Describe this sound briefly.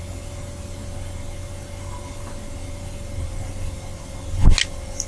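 Steady low electrical hum.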